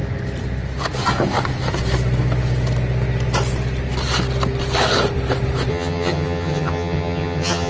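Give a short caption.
An engine running at a steady, even speed throughout, a low drone.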